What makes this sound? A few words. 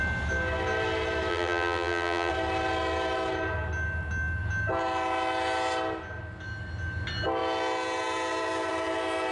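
train horn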